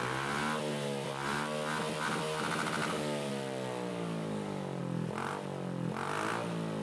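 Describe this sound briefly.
Honda PCX 125 scooter's single-cylinder four-stroke engine running through an IXIL exhaust with its baffle removed. It idles.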